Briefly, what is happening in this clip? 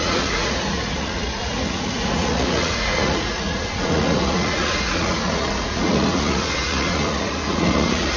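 Hot water extraction carpet-cleaning wand being worked across carpet: a continuous rushing suction hiss as water and air are pulled up through the vacuum hose, swelling and easing with the strokes.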